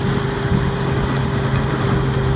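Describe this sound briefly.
Snowmobile engine running at a steady pitch while towing riders, over a steady hiss of snow and wind.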